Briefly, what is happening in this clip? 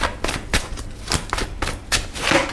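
Tarot deck being shuffled by hand: a quick run of card flicks and snaps.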